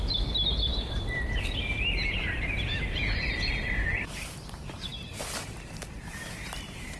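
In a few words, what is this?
bird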